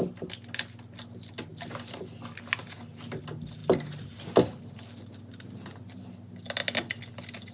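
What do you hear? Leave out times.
A screwdriver driving small screws into a Makita drill's trigger switch and plastic handle housing: a run of light, irregular clicks and ticks of the bit and parts.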